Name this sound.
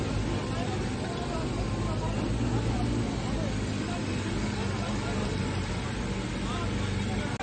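diesel engine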